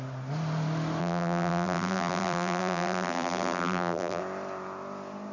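Historic rally car's engine running at high revs as the car passes close, with a rush of tyres and thrown snow that is loudest as it goes by. The engine note then drops in pitch and fades as the car moves away.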